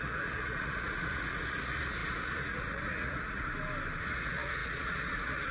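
Steady hiss of a booster-line nozzle spraying firefighting foam under the truck bed, over a low steady rumble, with faint voices in the background.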